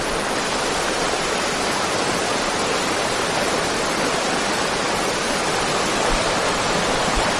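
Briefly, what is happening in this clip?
Steady rushing of flowing river water, an even hiss with no rhythm.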